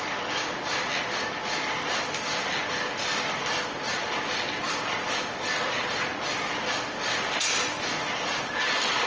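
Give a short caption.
Humanoid robot walking: its joint drives run with a steady mechanical whine, under a regular patter of footfalls.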